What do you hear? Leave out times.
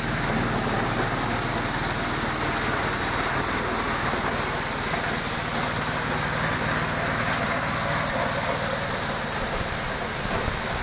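Small-engine-driven corn sheller running steadily while ears of corn are fed through it: a constant engine note under a continuous rattling hiss of cobs and kernels going through the machine.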